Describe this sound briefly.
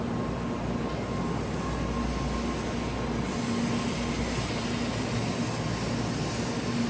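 Kyushu Shinkansen bullet train pulling out of the station and gathering speed along the platform.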